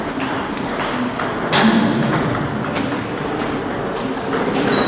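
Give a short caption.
Table tennis ball clicking sharply off rubber paddles and the table in short rallies, the clicks coming in scattered clusters with pauses between points.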